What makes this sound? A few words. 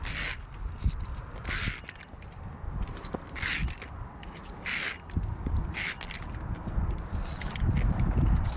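scraping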